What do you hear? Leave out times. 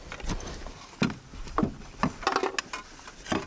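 Irregular metal clinks, clicks and knocks, some with dull thumps, from hand-fitting a 1966 Porsche 912's pedal cluster and its pedal linkages.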